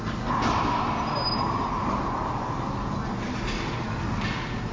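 Racquetball hit about half a second in, the sound ringing on in the enclosed court for a couple of seconds, then a couple of fainter ball knocks, over a steady low room rumble.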